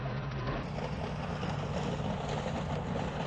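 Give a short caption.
Scag Tiger Cat zero-turn mower's engine running steadily as the mower drives along the driveway, pushing a front-mounted blade through the gravel.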